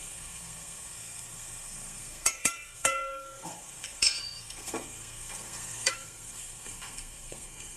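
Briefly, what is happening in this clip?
A metal spoon clinking and scraping against an aluminium pot while powdered spices are stirred into onion-tomato masala frying in oil. A low sizzle runs underneath. The clinks come irregularly and ring briefly.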